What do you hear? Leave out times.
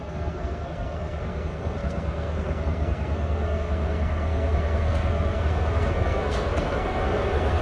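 Siemens ER20CF diesel-electric locomotive departing with a freight train of tank wagons.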